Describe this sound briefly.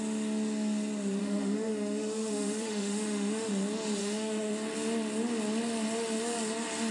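Pro Stock Diesel 4WD pulling truck's diesel engine at full throttle under load, dragging the weight-transfer sled, held at a steady high pitch.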